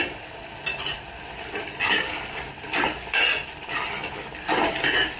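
Steel spoon stirring and scraping a thick tomato-onion masala in an aluminium pressure-cooker pot, with a clink of spoon on metal roughly once a second.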